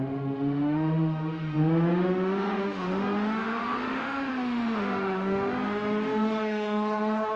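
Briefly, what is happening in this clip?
Hillclimb race cars passing one after another, their engines revving up and dropping back again and again through gear changes and corners.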